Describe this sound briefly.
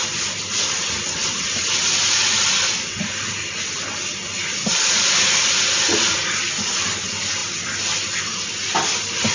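Steady hissing kitchen background with scattered sharp knocks of a knife striking a plastic cutting board as green apples are cut.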